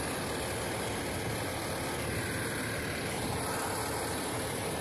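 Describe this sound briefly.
Fire engine's diesel engine idling steadily close by.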